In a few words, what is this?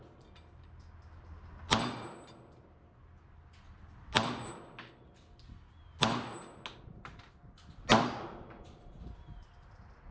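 pistol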